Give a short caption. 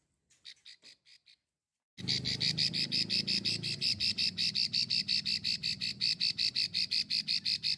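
Female plain prinia (prenjak sawah) giving its 'klik' call.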